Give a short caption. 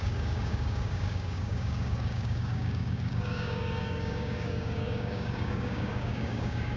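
BNSF freight train running past close by: a heavy, steady rumble of diesel locomotives and rolling cars.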